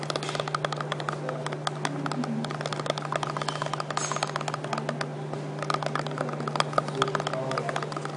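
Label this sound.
polyurethane foam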